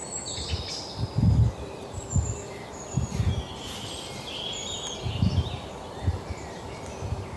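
Birds chirping in the background, short high calls scattered throughout. Soft low thumps come every second or so as mushroom caps are handled and set down in a glass dish.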